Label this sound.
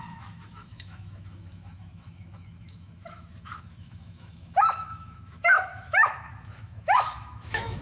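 dog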